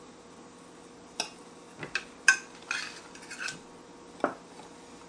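A handful of sharp clinks and knocks of a glass loaf pan and a utensil against a plate as a meatloaf is slid off the pan, the loudest about two seconds in.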